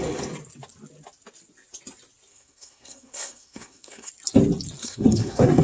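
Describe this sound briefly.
Heavy squared timber beams handled on a wooden stack.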